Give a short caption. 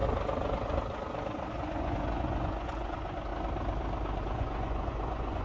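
Scania P93 ML truck's 9-litre straight-six diesel idling steadily.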